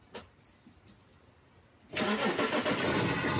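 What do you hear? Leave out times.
BMW E60's M57 diesel engine cold-starting, heard at the exhaust.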